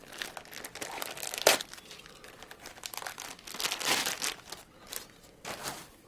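Plastic packaging bag crinkling and rustling as it is handled and opened, with a sharp crackle about one and a half seconds in and a louder bout of crinkling around three and a half seconds in.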